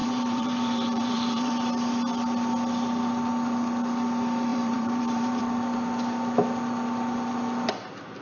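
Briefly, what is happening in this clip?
Wood lathe running at a steady speed with a constant motor whine, spinning a small turned blank.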